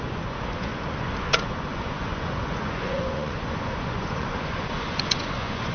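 Steady rushing outdoor noise, heaviest in the low end, with a few faint clicks.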